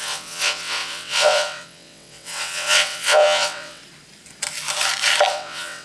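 Kitchen knife slicing slowly through a red onion, a crisp crunching as the blade cuts the layers, each stroke ending in a knock of the blade on an end-grain wooden cutting board; three slices about two seconds apart.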